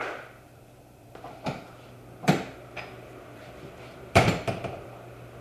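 A handful of sharp clunks and knocks, spread unevenly, the loudest about four seconds in, over a steady low hum.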